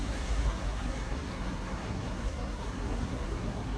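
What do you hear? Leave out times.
Wind buffeting an outdoor microphone as a steady low rumble.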